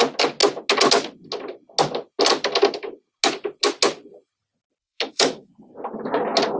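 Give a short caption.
Small magnetic balls clicking and snapping together as they are handled and pieced into a build, in irregular runs of sharp clicks with a light rattle between them.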